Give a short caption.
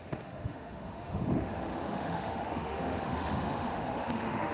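Steady road traffic noise as an articulated LiAZ-6213.21 city bus approaches, its diesel engine a low hum under the tyre noise, with wind on the microphone.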